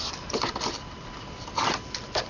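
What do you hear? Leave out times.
Paper being handled.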